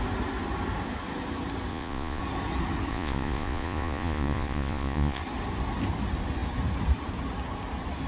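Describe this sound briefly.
Class 156 Super Sprinter diesel multiple unit pulling away from the platform, its underfloor diesel engines working hard as it accelerates.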